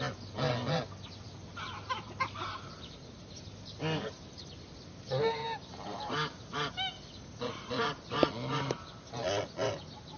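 A flock of African geese honking in short, scattered calls, several in quick succession near the end, with a brief lull in the middle.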